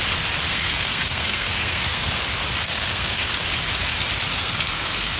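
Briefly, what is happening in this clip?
Hail falling steadily in a hailstorm, a continuous hiss of many small hailstones striking the ground and surfaces.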